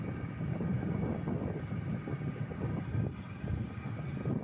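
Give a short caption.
Loud, steady low rumble of a moving vehicle heard from on board, with a faint steady whine above it.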